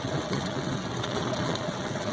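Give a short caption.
Golf cart's gas engine running steadily as the cart drives along, with a faint steady whine over the engine noise.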